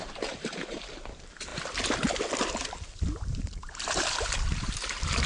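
Hooked cutthroat trout splashing and thrashing at the surface in shallow water. From about three seconds in, a low rumble of wind buffets the microphone.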